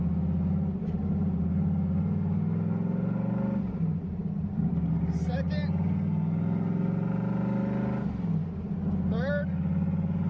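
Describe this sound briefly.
Turbocharged Fox-body Ford Mustang's engine running, heard from inside the cabin while driving.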